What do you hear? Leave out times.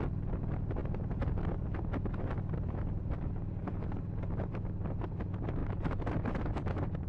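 Motorcycle engine running steadily under way, heard from the seat with heavy wind noise buffeting the microphone.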